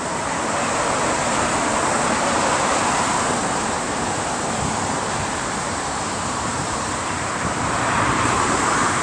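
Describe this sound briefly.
Steady road traffic noise with slow swells as vehicles pass.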